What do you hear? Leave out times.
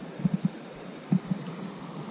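Steady rush of river water flowing over shallow riffles.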